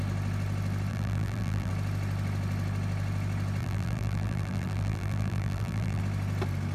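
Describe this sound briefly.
Carrier Vector 1550 trailer refrigeration unit running with a steady low hum.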